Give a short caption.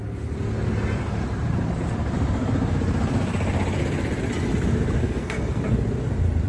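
Steady road traffic running past.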